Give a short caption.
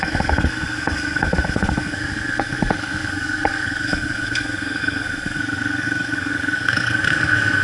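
Yamaha TT-R125 dirt bike's single-cylinder four-stroke engine running at steady trail speed, heard from the rider's helmet, with many short knocks and rattles from riding over rough ground.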